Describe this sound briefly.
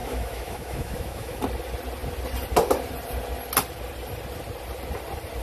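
Utility knife cutting vinyl plank flooring: scraping with a few sharp clicks.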